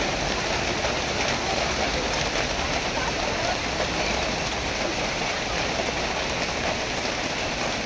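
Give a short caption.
Heavy rain pouring steadily, an even hiss of rain on the road and surroundings, with cars passing on the wet road.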